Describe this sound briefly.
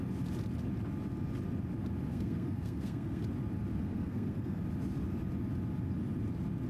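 Steady cabin noise inside a Boeing 787-8 airliner on final approach.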